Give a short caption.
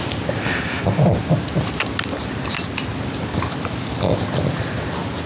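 A dog sniffing and snuffling at a whole clementine, nosing and mouthing it.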